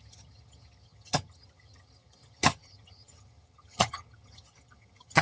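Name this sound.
mud splashing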